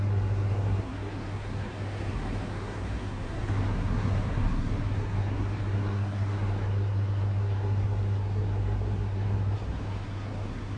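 Room tone dominated by ceiling air-conditioning noise: a steady low hum with a hiss above it. Its loudness and brightness step a few times as the playback switches from one microphone to another.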